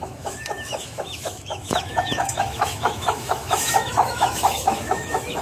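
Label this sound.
chickens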